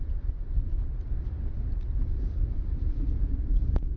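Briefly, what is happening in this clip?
Wind buffeting the microphone, a loud, steady low rumble.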